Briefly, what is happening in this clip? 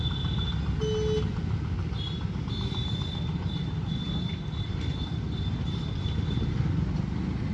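Road traffic crossing a railway level crossing: motorcycle, auto-rickshaw and light truck engines running steadily.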